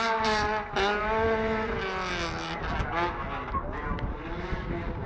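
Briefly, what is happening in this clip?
Rally car engines revving hard.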